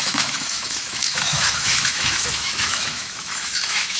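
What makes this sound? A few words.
footsteps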